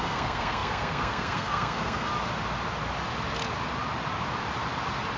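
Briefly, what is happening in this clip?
Steady low rumble of vehicle engines and traffic, with faint short chirps above it.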